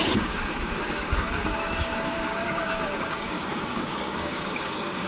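Steady rush of flowing water, even and unbroken, with no distinct splashes.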